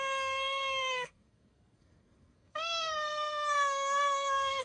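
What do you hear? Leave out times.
Cat meowing.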